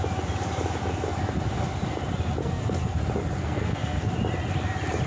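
Motorcycle engine running steadily at low riding speed, heard from the rider's seat as a continuous low hum.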